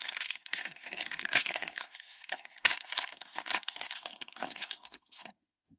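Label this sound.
card pack wrapper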